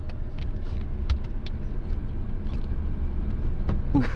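Steady low rumble of a car heard from inside the cabin, with scattered light clicks and taps.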